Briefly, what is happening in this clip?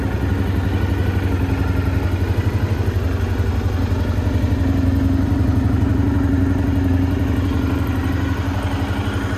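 Honda RVF400 NC35's 400 cc V4 engine idling steadily through an aftermarket Penske silencer.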